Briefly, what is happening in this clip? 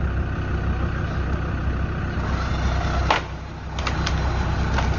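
Off-road vehicle engine idling steadily, with a couple of sharp knocks.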